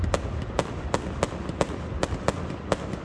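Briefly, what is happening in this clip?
Aerial fireworks display: a dense, continuous run of crackling pops and bangs from bursting shells.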